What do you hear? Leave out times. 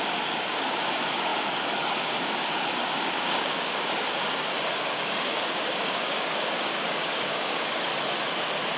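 Rocky woodland stream flowing over small cascades between boulders: a steady, even rush of water that does not change.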